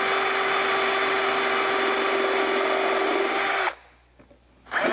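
DeWalt cordless drill with a countersink bit boring a pilot hole into a plywood roof panel, running at a steady speed for about four seconds, then stopping. It starts again briefly near the end.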